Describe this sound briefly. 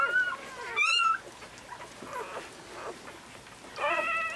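Newborn poodle puppies squeaking and crying, mewing like kittens.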